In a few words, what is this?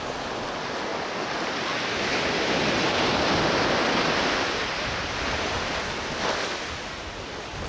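ocean surf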